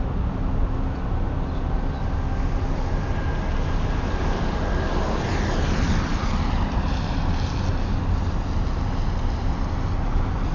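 A road vehicle passes close by on the street: its tyre and engine noise swells about five seconds in and fades away, over a steady low rumble of city traffic.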